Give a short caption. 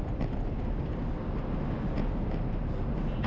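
Steady wind rumble on the microphone of a moving bicycle's camera, mixed with tyre and road noise, with a few sharp clicks and knocks scattered through it.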